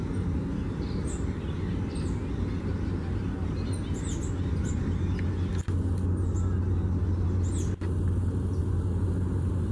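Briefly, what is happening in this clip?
Golden-crowned warbler (Basileuterus culicivorus) singing.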